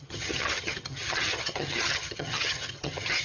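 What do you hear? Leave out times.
Slime being kneaded, squeezed and pressed by hand against a plate, giving a dense stream of short, irregular sticky clicks and pops.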